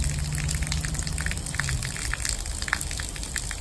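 Garden hose water spraying out under thumb pressure and landing on a concrete driveway: a steady hiss and patter of water. A low steady hum runs underneath and stops about halfway.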